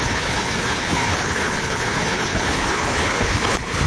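A steady rushing hiss, even in level, with a brief dropout about three and a half seconds in.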